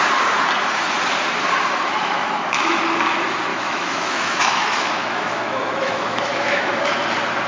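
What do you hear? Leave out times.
Ice hockey game in a rink: a steady wash of skates scraping the ice over a low hum.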